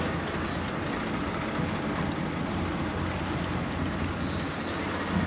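Sportfishing boat's engine running steadily, a low drone under a constant rush of wind and water.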